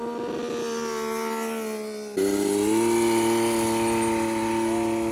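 LiquidPiston rotary X-engine on a stand-up scooter, running steadily. Its pitch rises a little under halfway through, then holds.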